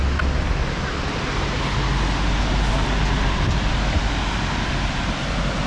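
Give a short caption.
An engine running steadily as a low hum.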